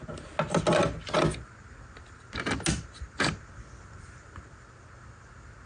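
Hard plastic clicks and knocks as the black cover panel of an Epson ET-8550 printer is lifted off and handled: a quick cluster of knocks about a second in, then a couple of sharp clicks around three seconds in.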